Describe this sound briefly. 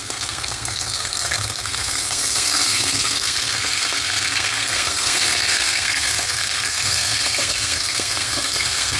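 Chicken leg quarters sizzling steadily in hot oil in a skillet, with a fork scraping against the pan as the pieces are turned.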